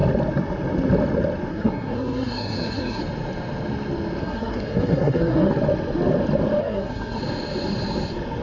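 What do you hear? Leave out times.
Scuba diver breathing through a regulator underwater.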